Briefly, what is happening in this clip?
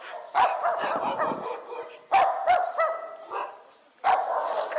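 Small pinscher dog barking and yipping over and over, in strings of rapid calls broken by short pauses.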